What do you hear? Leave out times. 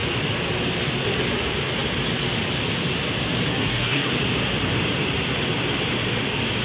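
Passenger coaches of a diesel-hauled train rolling steadily past a station platform: a continuous rumble of wheels on rail.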